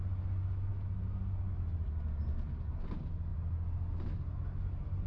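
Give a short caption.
Dennis Trident double-decker bus's diesel engine running on the road, heard from inside on the upper deck, its low note shifting in pitch a few times.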